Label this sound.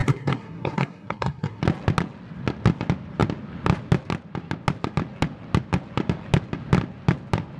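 fireworks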